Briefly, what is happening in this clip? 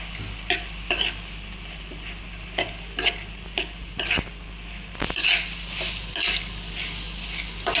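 Metal spoon stirring and scraping washed split moong dal around a hot, dry kadhai, with a faint sizzle as the damp grains start to dry-roast.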